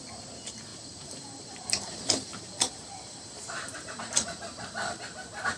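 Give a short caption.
Eating sounds.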